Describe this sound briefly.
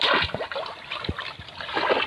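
Pond water splashing and trickling as men wade and drag a fishing net through the shallows along the bank.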